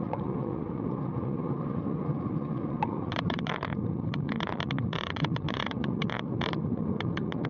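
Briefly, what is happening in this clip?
Steady rush of wind and tyre rumble picked up by a bicycle-mounted camera on a road bike riding at about 35 km/h, with scattered sharp clicks.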